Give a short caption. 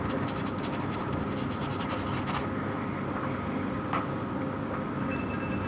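A paintbrush scratching and rubbing paint onto paper in quick strokes, faint.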